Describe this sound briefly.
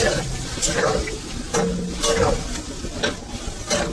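A metal spatula stirring green banana and potato pieces in a kadai, with scattered scrapes and clinks against the pan. Under it is a steady sizzle of the curry in the water just added.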